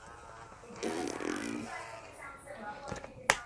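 A faint voice murmuring about a second in, then a single sharp click about three and a half seconds in, amid small handling sounds.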